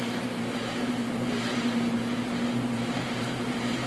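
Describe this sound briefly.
Steady machine hum with a low tone, under the soft scraping of a silicone spatula stirring thick béchamel sauce in an aluminium pan.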